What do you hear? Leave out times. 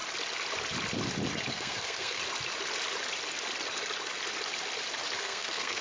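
Steady rushing hiss of flowing river water.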